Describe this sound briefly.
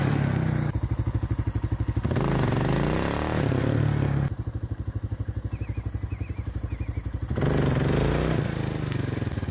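Suzuki dual-sport motorcycle engine revving hard in several separate bursts of throttle as the rider tries for wheelies, the pitch sweeping as the bike passes.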